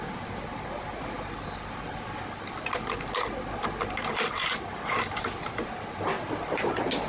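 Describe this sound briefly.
Small clicks and snaps of badminton string and a stringing machine being handled as a racket is strung.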